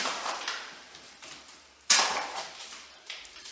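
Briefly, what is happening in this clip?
Water-damaged gypsum drywall ceiling section being pulled and broken loose by hand.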